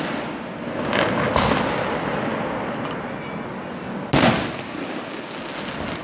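Aerial firework shells bursting: two lighter cracks about one and a half seconds in, then one loud bang just past four seconds that dies away slowly, with crackling between the bangs.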